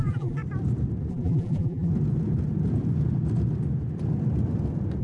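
Car cabin noise while driving on an unsealed dirt road: a steady low rumble of tyres and engine, with a few faint ticks near the end.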